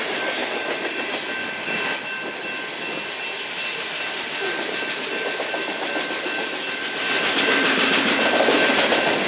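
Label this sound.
freight train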